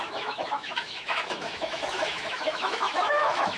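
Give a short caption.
Chickens clucking and calling over and over.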